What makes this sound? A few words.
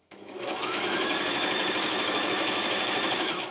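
sewing machine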